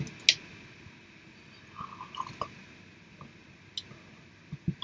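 A man drinking from a mug: a few faint, scattered sips and small clicks, with a short cluster of soft slurps about two seconds in.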